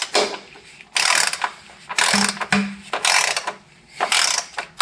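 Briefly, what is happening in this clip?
A ratchet running bolts into a transmission pan, clicking in short bursts.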